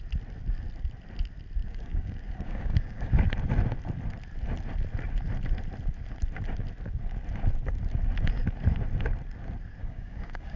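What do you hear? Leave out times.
Skis sliding and scraping through snow on a fast downhill run, with wind buffeting the camera microphone.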